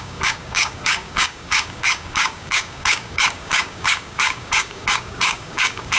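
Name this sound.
ratchet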